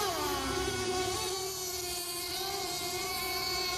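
Model speedboat's motor whining at speed across the water; its pitch drops about half a second in, then holds steady.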